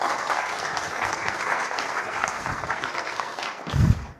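Audience applauding, a dense patter of many hands clapping that thins out near the end. A dull low thump sounds about four seconds in.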